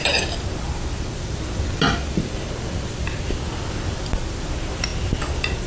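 A few faint clicks and taps of a spoon against a glass mixing bowl as soft mashed squash mixture is scraped out into a glass baking dish. The loudest tap comes a little over one and a half seconds in.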